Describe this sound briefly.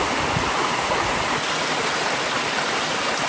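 Shallow river running over rocks, a steady rush of water.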